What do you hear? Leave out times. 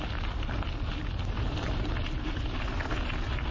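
Mountain bike rolling along a gravel trail: a steady crackling rush of tyres on loose stones and the bike rattling, heard through a GoPro action camera.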